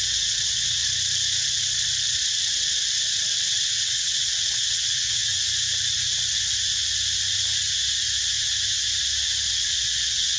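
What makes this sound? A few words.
insects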